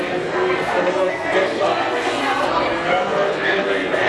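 Chatter of many people talking at once in a busy waiting area, a steady mix of overlapping voices with no single voice standing out.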